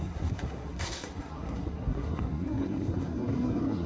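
Wind rumbling on the microphone, with a steady low hum that comes in about halfway through.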